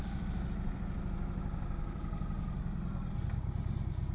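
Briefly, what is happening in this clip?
Indian Chief Vintage motorcycle's V-twin engine running as the bike is ridden along.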